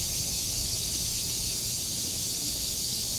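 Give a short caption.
Cicadas calling in chorus: a steady, high-pitched buzz that holds without a break.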